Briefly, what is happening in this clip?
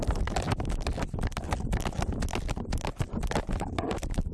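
Handling noise from a phone microphone duct-taped to a running Rhodesian ridgeback's collar: rapid, irregular knocks and scraping as the phone and collar jolt with each stride, over a constant low rumble.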